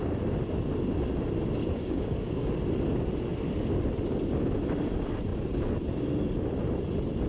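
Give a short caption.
A 2017 KTM 300 EXC two-stroke enduro motorcycle heard from the rider's helmet camera, its engine running under changing throttle as it is ridden off-road. The revs rise and fall.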